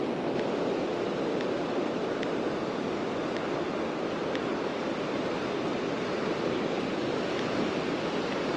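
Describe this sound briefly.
Ocean surf breaking and washing up over the sand, a steady rush of waves and foam.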